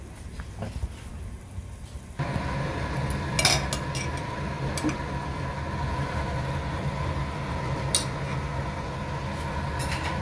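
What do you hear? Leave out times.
Metal chopsticks clicking and scraping against a cooking pot as instant ramen noodles are stirred and lifted in the broth.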